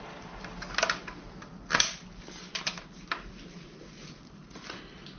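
A handful of light clicks and taps at irregular intervals, from gloved hands handling parts on a bare engine block.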